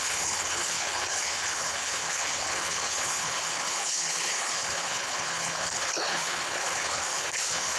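Room tone of a phone recording: a steady hiss over a low hum, with a brief rustle a little before halfway and a sharp click about two-thirds of the way through, then a couple of short rustles near the end.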